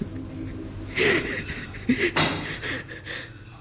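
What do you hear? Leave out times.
Breathy snorts and grunts with several sharp knocks.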